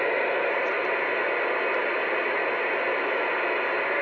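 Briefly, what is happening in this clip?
CB radio speaker hissing with steady static, tuned to 27.285 MHz AM (channel 28) with no station talking.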